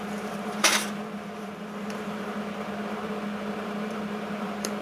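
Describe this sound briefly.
Flux-core MIG welder humming steadily while switched on.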